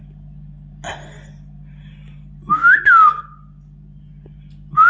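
Two whistles, each gliding up and then back down, a couple of seconds apart, over a steady low hum.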